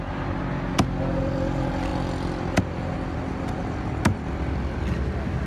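Four sharp chops of a heavy knife through a fish and into a wooden chopping block, unevenly spaced one to two seconds apart, over a steady hum of traffic.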